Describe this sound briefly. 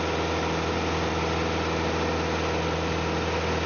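Steady drone of a light aircraft's engine and propeller, heard from inside the cabin during the climb-out after takeoff.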